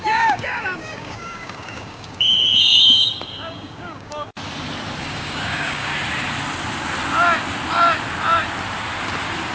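A referee's whistle blows once, a loud high shrill blast lasting about a second, over scattered shouting from players. Later come three short shouted calls a fraction of a second apart, a snap count at the line of scrimmage, over a steady hiss.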